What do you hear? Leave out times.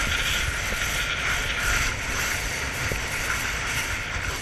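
Wind rushing and buffeting over an action camera's microphone during a fast speedriding run, with a steady hiss of skis sliding over snow.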